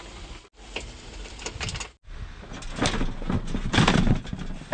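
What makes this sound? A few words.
air conditioner cover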